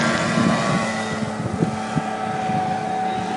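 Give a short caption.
Radio-controlled model Sopwith biplane in flight, its motor and propeller giving a steady high-pitched drone.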